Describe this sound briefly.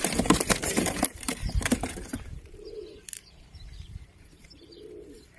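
Iraqi Zark domestic pigeons cooing over and over, with louder bursts of rustling and sharp knocks.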